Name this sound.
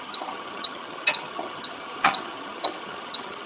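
toaster timer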